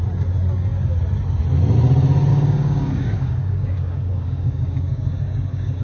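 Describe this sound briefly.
Dodge Challenger SRT Demon's supercharged 6.2-litre Hemi V8 idling steadily.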